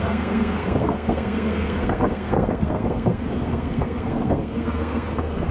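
Wind buffeting the microphone, rough and gusty, over a steady low hum.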